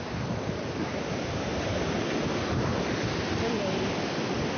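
Steady rushing of river water, an even hiss with no rhythm.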